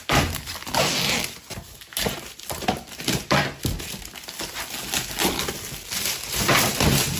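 Irregular knocks and thunks with plastic crinkling as a plastic-wrapped cork-and-whiteboard combo board is handled and knocks against a desk.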